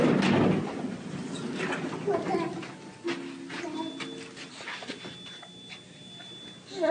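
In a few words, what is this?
elevator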